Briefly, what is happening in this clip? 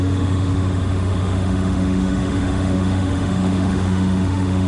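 Cessna Caravan's single Pratt & Whitney PT6A turboprop at takeoff power, heard from inside the cabin as a loud, steady drone with a low propeller hum, through the takeoff roll and liftoff.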